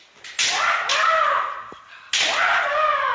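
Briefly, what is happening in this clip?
Kendo fencers' kiai shouts: three loud cries, each starting sharply and trailing off with falling pitch, echoing in a large sports hall, with a single light clack of bamboo shinai between them.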